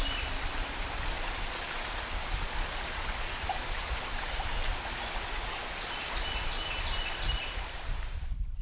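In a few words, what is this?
river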